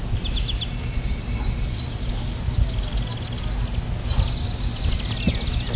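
Songbirds trilling and chirping over a steady low outdoor rumble, with a few dull thumps near the end as the heavy motorcycle is tipped over onto its side.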